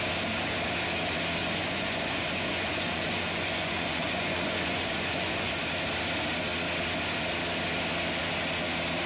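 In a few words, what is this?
race car engine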